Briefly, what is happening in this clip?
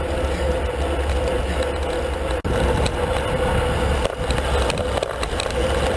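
Road bike riding fast in a racing pack, heard from a camera on its handlebars: a steady rumble of wind and tyres on the road with light rattling from the bike, over a steady hum.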